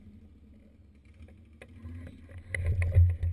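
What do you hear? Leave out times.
Gusty wind rumble and buffeting on the microphone, with scattered clicks.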